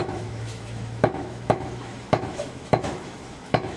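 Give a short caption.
A heavy cleaver chops through bone-in mutton onto a wooden stump chopping block.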